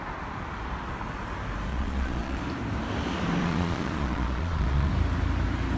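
Motor vehicle engine running on the street, a low hum that gets louder from about two seconds in, over a steady hiss of traffic noise.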